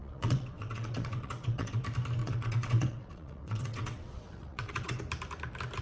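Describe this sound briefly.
Fast typing on RK61 mechanical keyboards, in bursts of rapid key clicks with short pauses between them: first on the brown-switch board, later on the red-switch board.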